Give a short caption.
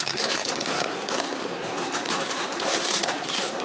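Paper bag crinkling and rustling as baked goods are shaken out of it into a plastic tub.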